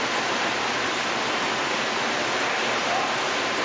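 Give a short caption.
Steady, even rushing noise with no distinct events, like air blowing.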